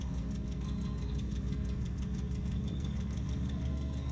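Diesel engine of a Tadano 180G-5 crane running steadily at idle, heard from inside the operator's cab, with a fast, even pulse.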